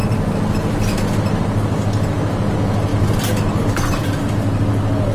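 City route bus engine running steadily while the bus drives, heard from inside the cabin, with a sharp click at the start and a couple of light clicks and rattles about three and a half seconds in.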